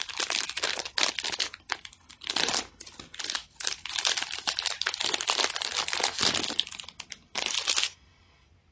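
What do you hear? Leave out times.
A cardboard blind box is handled and opened.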